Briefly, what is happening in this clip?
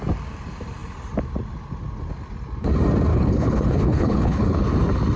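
Diesel engine of a John Deere loader tractor running while the tractor works the loader, mixed with wind buffeting the microphone.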